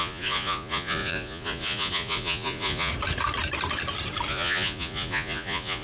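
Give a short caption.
Wire whisk beating raw eggs in a mixing bowl.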